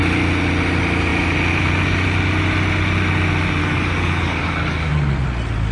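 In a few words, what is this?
tractor engine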